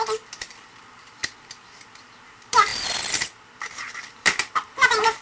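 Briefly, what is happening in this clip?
A teenage girl's voice played back at double speed: high-pitched, unintelligible chatter in short bursts.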